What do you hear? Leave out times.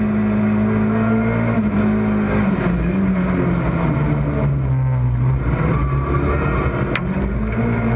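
Rallycross car's engine heard from on board, under hard racing load, its note climbing and dropping again and again as the driver accelerates, lifts and shifts through the corners.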